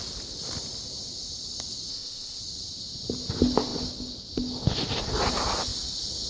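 Steady high-pitched insect chorus, with a short run of crunching footsteps around the middle.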